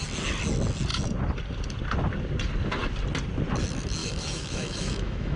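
Wind buffeting the microphone over the low, steady rumble of the fishing boat's engine, with several sharp clicks and knocks in the middle.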